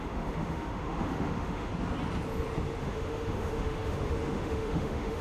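Passenger train carriage running along the track, heard from inside: a steady rumble and rattle of the wheels and carriage. A steady high hum joins in about halfway through.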